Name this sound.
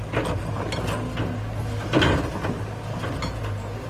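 hydraulic breaker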